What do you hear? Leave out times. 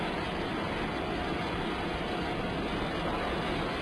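Steady running noise of a drying plant's machinery and conveyors, a dense mechanical hum with a faint steady whine in it.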